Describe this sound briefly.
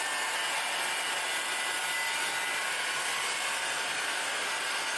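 Handheld electric heat gun blowing a steady rush of hot air.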